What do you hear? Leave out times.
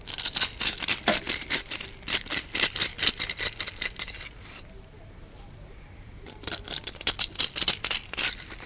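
Hand-held corn sheller stripping kernels off a maize cob: a rapid crackle of kernels snapping loose and pattering onto the pile of shelled corn.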